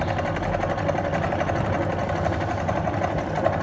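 AC servo motor and its coupled DC machine running at about 700 rpm with a steady whir while the load on it is being increased.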